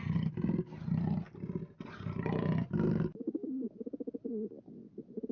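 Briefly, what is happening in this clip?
Animal growling.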